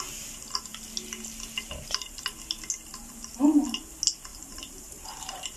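Popping candy crackling inside a glass bottle of liquid: faint, irregular tiny pops and ticks. A brief louder sound comes a little past halfway.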